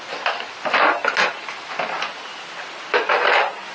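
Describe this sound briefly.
Irregular sharp plastic clicks and knocks from the cabin filter housing and its cover being unclipped and handled in a Mercedes CLK 350 engine bay, coming in small clusters with short quiet gaps between.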